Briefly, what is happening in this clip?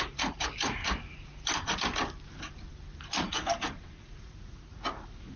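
Old, rusty mortise door lock clicking as its lever handle is worked, the latch mechanism snapping in three quick runs of metallic clicks.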